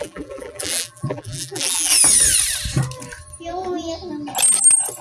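Handheld electric drill run in a short burst of about a second, its whine falling as it lets off, then run again briefly near the end.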